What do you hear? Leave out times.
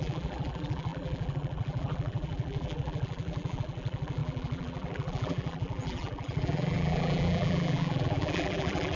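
Small-displacement motorcycle engine running at low road speed.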